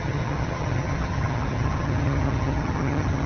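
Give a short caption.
Heavy diesel engines of earthmoving machinery, a bulldozer and dump truck, running steadily.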